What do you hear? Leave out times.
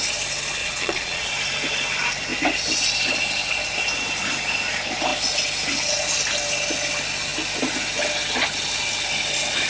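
Tractor-driven Hakki Pilke firewood processor at work: a steady engine and machine hum with a high whine, broken by irregular knocks and clunks as birch logs are fed, cut and split.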